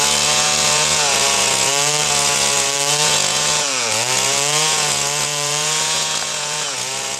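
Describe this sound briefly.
Rainforest insects trilling steadily in high pulsing tones, with occasional short chirps.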